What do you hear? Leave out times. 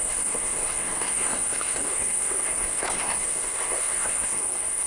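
Small, shallow mountain creek running over rocks and weed beds: a steady rushing hiss of flowing water.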